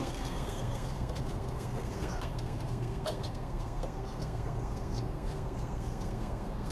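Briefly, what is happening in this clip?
Small birds chirping in short high calls over a steady low hum.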